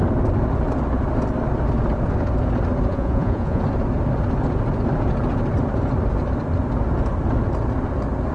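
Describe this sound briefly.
A car driving, heard from inside the cabin.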